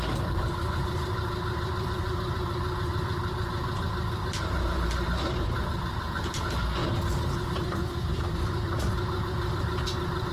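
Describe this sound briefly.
Motor cruiser's inboard engine idling steadily, heard from inside the wheelhouse, with scattered light clicks.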